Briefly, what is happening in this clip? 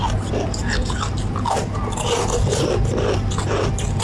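Close-miked crunching and chewing of white ice, dense crisp bites one after another.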